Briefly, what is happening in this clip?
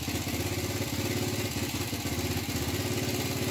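Gilera 150 Super Sport single-cylinder engine, running on a Honda AX 100 carburettor with its points timing just advanced. It runs loud.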